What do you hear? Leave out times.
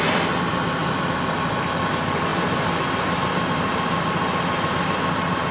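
Fire engine's engine running steadily to drive its pump for the hose line, with a steady whine over the engine sound.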